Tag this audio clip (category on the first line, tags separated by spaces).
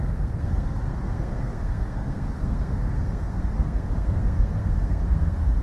Soundscapes > Nature
weather-data sound-installation natural-soundscape raspberry-pi phenological-recording artistic-intervention Dendrophone soundscape field-recording nature alice-holt-forest data-to-sound modified-soundscape